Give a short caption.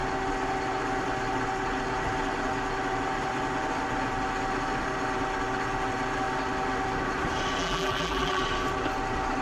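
Metal lathe running steadily while turning a steel bushing, with a steady whine over a dense hum.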